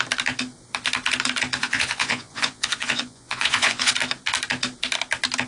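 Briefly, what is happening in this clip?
Typing on a stock Glorious GMMK 2 65% mechanical keyboard with factory-lubed Glorious Fox linear switches: fast runs of keystrokes broken by short pauses.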